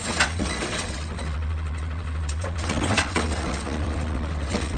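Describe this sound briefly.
CNG-powered Autocar automated side-loader garbage truck running, with a steady low engine hum under repeated clanks and clatters from its lifting arm and carts being emptied into the hopper.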